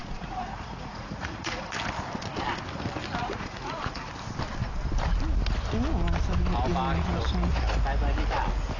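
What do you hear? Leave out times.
Horses cantering on a sand arena, their hoofbeats a scattered run of dull knocks.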